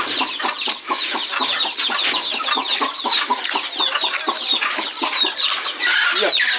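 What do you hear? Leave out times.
A large flock of desi chickens clucking continuously, many birds calling over one another as they gather to be fed.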